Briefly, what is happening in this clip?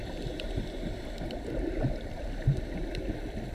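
Muffled underwater sound of water moving around a submerged camera: a steady, low rumbling gurgle.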